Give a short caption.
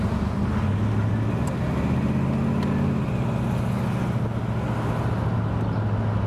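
The 1968 Buick GS 400's original 400 V8 engine, heard from inside the moving car.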